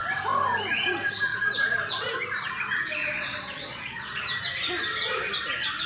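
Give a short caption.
White-crowned shama (Bornean murai batu) singing in its cage amid a chorus of other competing songbirds: rapid, varied whistles and sweeping phrases overlapping without a break.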